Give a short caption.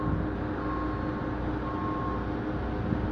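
Diesel engine of a 50-ton truck crane running steadily while it hoists a steel beam.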